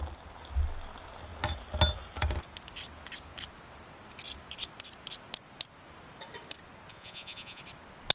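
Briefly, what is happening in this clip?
Orange plastic tent stakes handled and rubbed clean of dirt.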